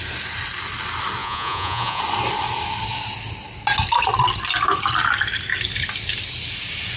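Fizzy lemon-lime soda being poured from a glass bottle into a tall glass: a faint fizzing hiss from the foaming drink, then, about four seconds in, a couple of seconds of splashing and glassy clinks as more is poured in.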